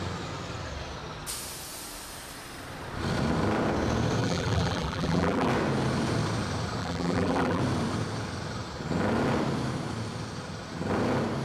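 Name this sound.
truck engine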